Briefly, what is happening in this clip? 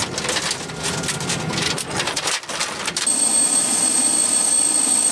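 A linked belt of machine-gun cartridges clinks and rattles as it is pulled over the metal cabin floor.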